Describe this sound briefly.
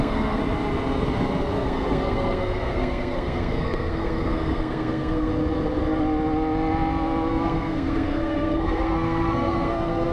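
Triumph Daytona 675R's inline three-cylinder engine heard from the rider's seat while riding, with heavy wind noise on the microphone.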